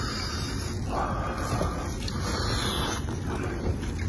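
Close-up slurping and chewing of saucy spicy instant noodles, several hissing slurps one after another.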